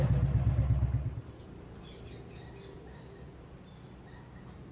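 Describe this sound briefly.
Royal Enfield's single-cylinder motorcycle engine running with a low, pulsing beat.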